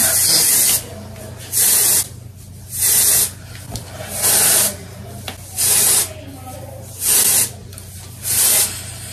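Aerosol can of dry shampoo sprayed onto hair in about seven short hissing bursts, roughly one every second and a half.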